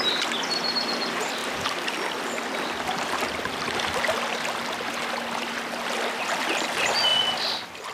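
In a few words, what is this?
river water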